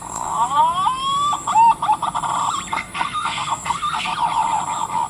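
Green pigeon (punai) calling: a run of clear whistles that opens with several rising glides, then goes on as wavering, warbling notes.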